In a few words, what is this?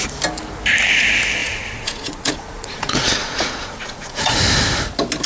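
handling noise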